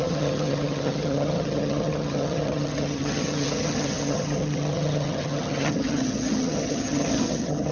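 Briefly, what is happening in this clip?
Outboard motors running at speed as an aluminum boat crosses choppy water, with wind and water noise over the engine hum. The engine pitch shifts a few times.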